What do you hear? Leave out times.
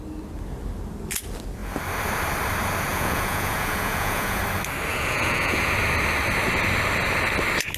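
A sharp click as the cigar is cut.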